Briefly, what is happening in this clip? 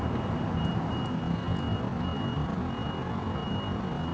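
Tennis serves.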